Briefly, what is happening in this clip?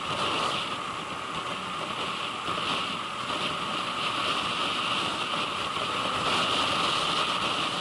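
Motorcycle engine running steadily while riding at road speed, heard from a bike-mounted camera with a constant rush of wind noise over it.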